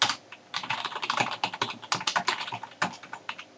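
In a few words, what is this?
computer keyboard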